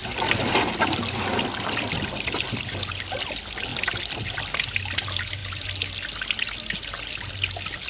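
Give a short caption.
Water from a small rock waterfall trickling and pouring steadily into a shallow pond, with a couple of brief louder swells of splashing.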